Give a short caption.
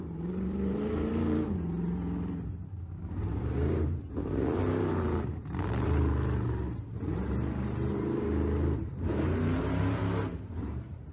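Monster truck engines revving hard over and over, the pitch climbing and falling with each burst of throttle.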